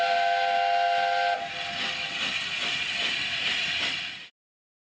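A steam locomotive's chime whistle sounds a chord of several notes together for about two seconds, then breaks off into a hiss of steam. The hiss stops suddenly about four seconds in.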